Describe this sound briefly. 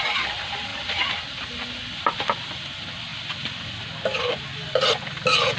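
Chopped meat frying and sizzling in a hot metal wok, stirred and scraped with a spatula.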